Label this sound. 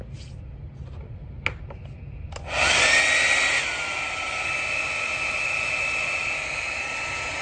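hair dryer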